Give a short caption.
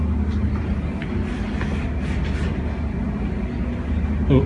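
Steady low mechanical hum.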